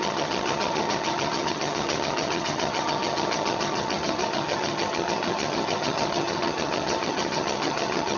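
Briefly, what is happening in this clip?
CNY E960 computerised embroidery machine stitching out an embroidery design, its needle running steadily at speed while the embroidery arm moves the hoop.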